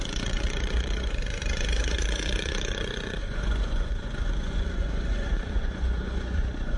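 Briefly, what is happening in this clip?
Yard go-kart engine running hard under the rider, its note rising and falling with the throttle through the corners of a dirt track, over a heavy steady rumble.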